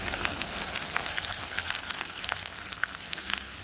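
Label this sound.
deep frying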